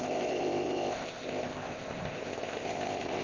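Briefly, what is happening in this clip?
Racing kart's small engine heard from on board, revving up to a high steady pitch.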